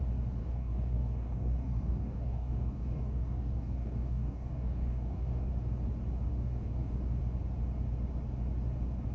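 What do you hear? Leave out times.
Steady low engine rumble running without change.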